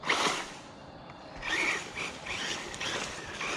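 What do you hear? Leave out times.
Bezgar HM124 brushless RC car on a 3S lipo driven in bursts across dirt and through a puddle. Its motor whine rises with each throttle punch, mixed with tyre and water-splash noise.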